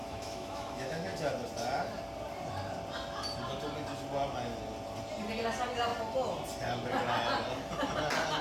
Soundscapes > Indoors
Bar Albuixech
This audio contains sounds inside a bar like plates,forks,voices at Albuixech,Spain.
FORKS, PLATES, SPOONS